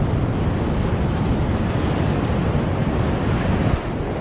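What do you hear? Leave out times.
Ocean surf washing over a stony shore, with wind buffeting the microphone.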